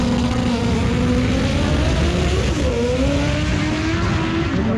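Car engine at full throttle, accelerating hard down a drag strip. Its pitch climbs, drops at a gear shift a little under three seconds in, climbs again, and shifts once more near the end.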